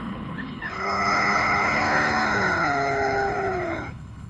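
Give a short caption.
Bobcat caterwauling.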